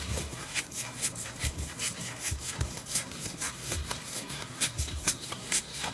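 A stack of 2018 Topps WWE trading cards being thumbed through one by one in the hands: a faint, quick, irregular run of light card-edge flicks and slides.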